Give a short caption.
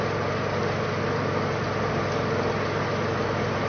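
A steady machine hum holding several fixed tones at an even level.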